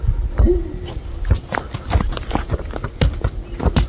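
Irregular, fairly faint crunches and knocks, about a dozen short ones scattered through.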